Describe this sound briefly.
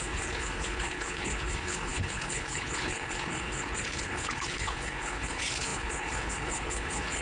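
A steady hum with several fixed tones under it, from an unseen source.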